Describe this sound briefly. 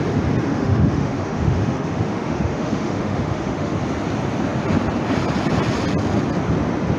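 Sea surf breaking and washing in over the rocks of a jetty.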